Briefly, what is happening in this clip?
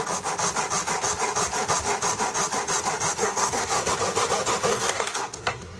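Hand miter saw cutting through a carbon fiber seatpost tube in a plastic miter box.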